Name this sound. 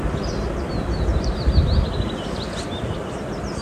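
bird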